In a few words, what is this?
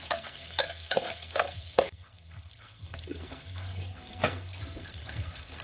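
stir-frying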